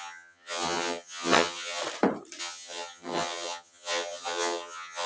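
Packaging being handled and crumpled, crinkling and rustling in irregular bursts.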